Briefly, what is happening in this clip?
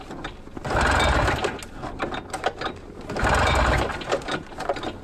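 A Yamaha Enticer snowmobile's two-stroke engine being pull-started cold with its recoil cord.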